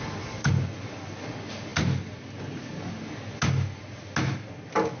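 Steel meat cleaver chopping through a pangasius catfish into a thick wooden chopping block: five sudden chops at uneven intervals.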